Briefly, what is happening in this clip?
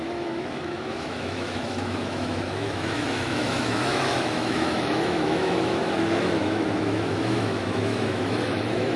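A field of IMCA Modified dirt-track race cars running around the oval, their V8 engines blending into a wavering drone that swells and fades as the pack passes.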